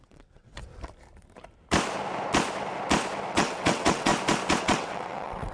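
MKA 1919 semi-automatic 12-gauge shotgun firing about ten shots in rapid succession, starting about one and a half seconds in and coming faster toward the end, each report echoing into the next. The run of shots empties its 10-round extended magazine.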